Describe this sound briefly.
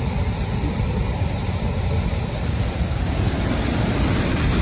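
Waterfall in full monsoon flow.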